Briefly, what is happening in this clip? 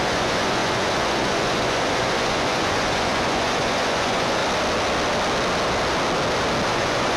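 Jawa motorcycle running at a steady cruising speed, its engine note mixed with loud, even wind and road rush on the camera's microphone.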